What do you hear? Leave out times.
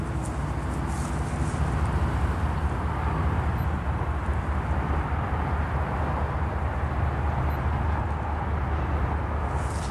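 Road traffic at a grade crossing: cars and a pickup driving past, tyre noise rising and falling over a steady low engine rumble.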